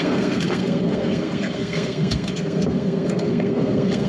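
Twin Suzuki 350 outboard motors running with a steady hum, with a few light clicks over it.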